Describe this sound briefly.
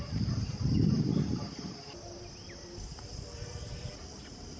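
Steady high-pitched chirring of insects over a low outdoor background.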